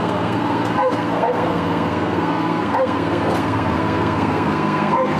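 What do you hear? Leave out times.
Bucyrus-Erie 22B cable shovel's engine running steadily under load while its clamshell bucket is closed on mud and hoisted.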